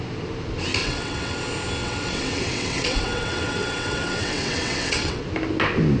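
Battery-powered PEX expansion tool running for about four seconds, expanding the end of the 1/2-inch PEX pipe and its ring for a ProPEX fitting, with a click about every two seconds as the head cycles. A knock follows shortly after it stops.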